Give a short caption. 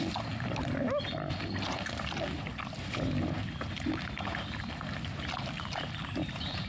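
A herd of wild boar feeding.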